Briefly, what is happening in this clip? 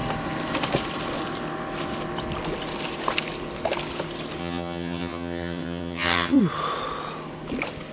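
Steady hum of a motorboat engine running in the distance, with scattered clicks and water splashes as a hooked bass is brought to a kayak's net.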